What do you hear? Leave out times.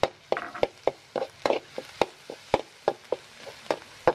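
Oil heating in a steel wok.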